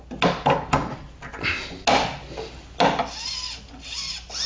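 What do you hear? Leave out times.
3D-printed plastic utility-arm parts being handled and worked into the body by hand: about five sharp plastic clicks and knocks, with scraping and rubbing between them.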